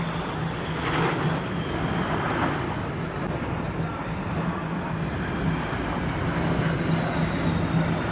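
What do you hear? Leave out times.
Military jet aircraft flying over in formation: loud, steady jet engine noise with a high whine that slowly falls in pitch as they pass.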